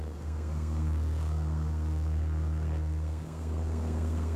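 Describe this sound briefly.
Taxi boat's engine running steadily under way.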